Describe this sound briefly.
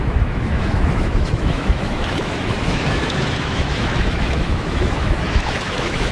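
Wind buffeting the microphone over the steady wash of surf breaking on a sandy beach.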